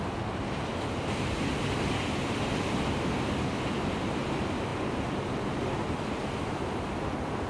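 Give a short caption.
Ocean waves breaking and surf washing in, a steady rushing noise with no distinct separate crashes.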